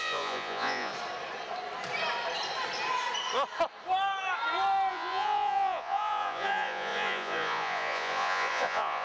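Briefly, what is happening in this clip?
Live basketball game sound on a hardwood gym court: a ball bouncing, sneakers squeaking in many short, sharp bursts, and voices of players and spectators.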